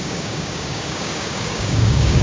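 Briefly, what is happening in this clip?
Heavy rain falling steadily on pavement in a thunderstorm.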